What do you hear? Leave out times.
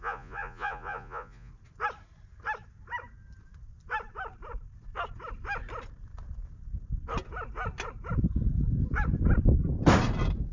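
A dog barking over and over, quick runs of short barks with brief pauses between them.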